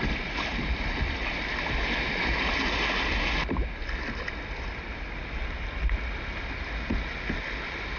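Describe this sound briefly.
Shallow river water rushing and lapping around a plastic sit-on-top kayak as it is paddled through riffles. There are a few sharp knocks from the paddle and hull.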